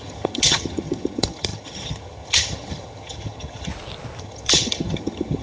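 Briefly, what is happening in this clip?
Dry dead branches being snapped by hand for firewood: several sharp cracks.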